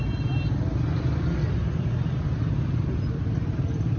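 Busy street traffic heard from a motorcycle in the thick of it: a steady low engine rumble from the bike and the motorcycles and motorcycle rickshaws running close alongside.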